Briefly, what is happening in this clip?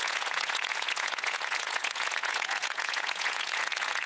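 Large crowd applauding steadily, a dense patter of many hands, with a few shouts rising briefly above the clapping.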